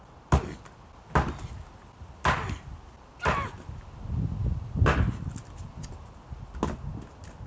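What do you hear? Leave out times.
Axe striking and splitting logs on a chopping block.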